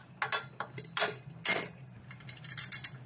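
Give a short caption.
Metal clicks and clinks as a steel coil spring is hooked onto the bolts of a motorcycle kickstand and handled.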